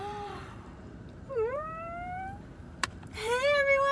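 A woman's wordless voice: a short hum, then an 'ooh' that dips and rises in pitch over about a second, a single click, and near the end a long held note that runs on into speech.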